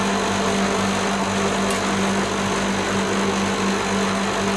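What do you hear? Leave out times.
Steady low hum of the refrigeration compressor under a rolled-ice-cream cold-plate machine, with three faint sharp clicks from small items being handled.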